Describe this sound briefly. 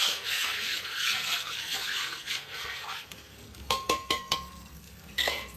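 A wok being scrubbed out under a running tap at a metal sink, a steady scraping and splashing.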